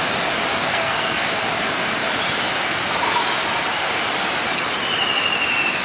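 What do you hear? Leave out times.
Woodland ambience: a steady high insect buzz runs throughout.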